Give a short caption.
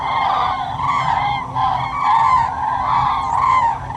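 A large flock of common cranes calling in flight overhead, many overlapping trumpeting calls.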